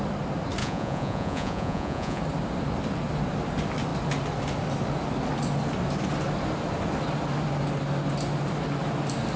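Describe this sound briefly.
Steady drone of a working AXE 10 telephone exchange's equipment room: air and fan noise with a low electrical hum that swells and fades several times.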